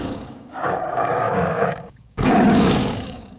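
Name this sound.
tiger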